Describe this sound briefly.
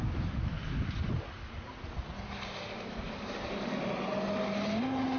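Electric RC speedboat on 12S LiPo power running out on the water in two passes. On the first, its motor whine climbs in steps as the throttle opens.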